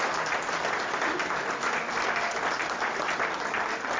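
Audience of several dozen people applauding, many hands clapping steadily.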